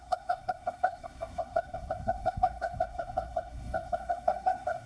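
Rubber chicken toy squeaking in a fast, even series of short honks, about five a second.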